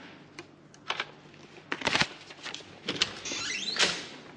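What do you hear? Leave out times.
Hotel room door being opened.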